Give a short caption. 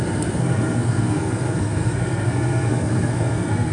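Bryant gas furnace running with its burners lit and the newly replaced inducer fan going: a steady low hum and rush. The furnace is firing normally after the inducer, pressure switch and control board were replaced.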